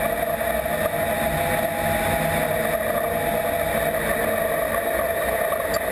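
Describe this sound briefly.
F-16 fighter jet in flight, heard from inside the closed cockpit: the jet engine and air rushing over the canopy blend into a steady, even roar with a constant hum-like tone running through it.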